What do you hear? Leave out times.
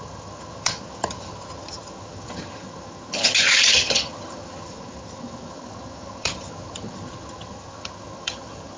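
Plastic K'nex pieces snapping together.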